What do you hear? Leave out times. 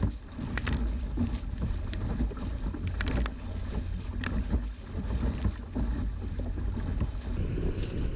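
Strong wind rushing over the microphone, with water splashing and knocking against the hull, as a kayak strapped to the side of a moving boat is carried through choppy water.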